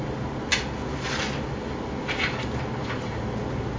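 Steady low room hum with small handling noises: a sharp click under a second in, then brief rustling and a few light ticks.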